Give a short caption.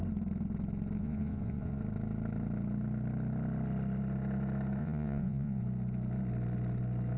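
Yamaha XT 600 single-cylinder four-stroke engine running under way, heard from the bike itself. The engine note drops and climbs again a few times.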